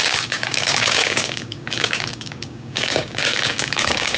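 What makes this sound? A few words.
foil wrapper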